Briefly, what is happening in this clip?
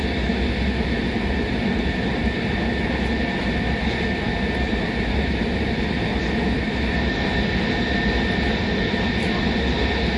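Shinkansen bullet train running at speed, heard from inside the passenger cabin: a steady rumble with a faint high whine over it.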